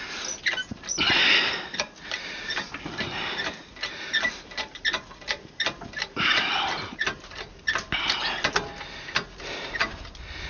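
A two-ton engine hoist carrying a hanging engine and transmission is pushed and swung. Its steel frame and lifting chain give off repeated clicks and clanks, with a few longer scraping squeaks about one and a half, six and a half and eight and a half seconds in.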